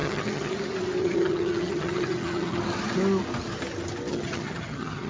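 Electric motors of slot cars running laps on the track, a steady whine that breaks and wobbles once about three seconds in before settling back to an even pitch.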